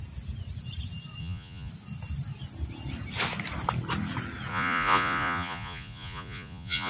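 A cow mooing once, about four and a half seconds in, over a steady low rumble and a high, even insect drone, with a few sharp knocks from handling around it.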